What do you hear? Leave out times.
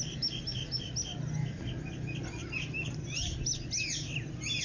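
Whiteface cockatiel chirping: a few short, high calls.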